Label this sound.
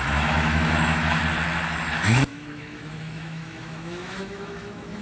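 drone motor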